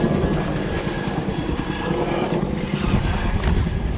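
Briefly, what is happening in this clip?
A steady engine drone with a low rumble.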